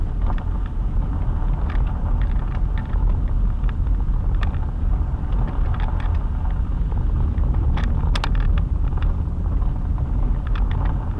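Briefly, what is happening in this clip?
Car cabin noise while driving.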